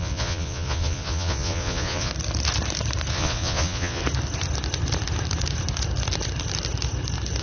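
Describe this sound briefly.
Pile of harvested rice straw burning fiercely, with a dense, continuous crackle over a steady low rumble.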